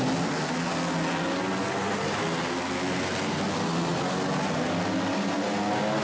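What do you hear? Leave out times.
Several small flat-track racing motorcycles running together, their engines constantly rising and falling in pitch as the riders open the throttle and back off around the short oval.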